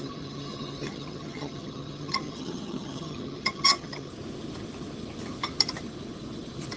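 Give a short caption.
Canister backpacking stove burning steadily.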